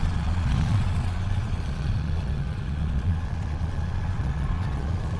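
Motor vehicles' engines running at close range: a steady low rumble.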